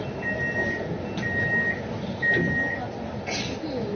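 MRT train door warning beeper sounding a single high beep about once a second, three beeps in the first three seconds, over passenger chatter and cabin noise; a short burst of noise comes near the end.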